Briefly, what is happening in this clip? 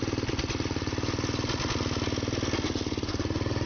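Turbocharged Yamaha YZ450F single-cylinder four-stroke dirt bike engine revving up and down under riding, its pitch rising and falling.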